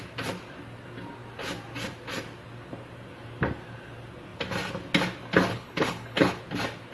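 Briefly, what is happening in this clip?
Peeled bottle gourd pushed back and forth across a V-blade mandoline slicer, each stroke a short scraping slice as the blade cuts it into matchstick strips.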